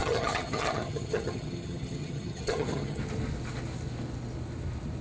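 Floured chicken cutlets frying in oil and butter in a skillet on a gas range, a steady sizzle. Metal pan clatter in the first second and a half as the pasta pan is tossed, then a single metal clank near three seconds in.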